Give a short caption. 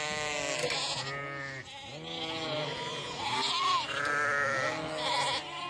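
A large mob of young sheep bleating, many overlapping calls rising and falling without a break.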